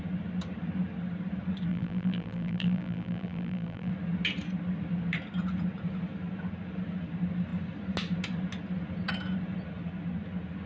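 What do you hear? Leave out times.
Eggs tapped against a metal spoon to crack them and dropped into a porcelain bowl, with spoon and dish clinking. There are about a dozen sharp taps and clinks at irregular spacing over a steady low hum.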